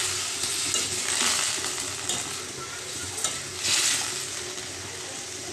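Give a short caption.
Potato and yam pieces with spices sizzling in hot oil in a kadai, just after a splash of water has gone in to braise the masala so it doesn't burn.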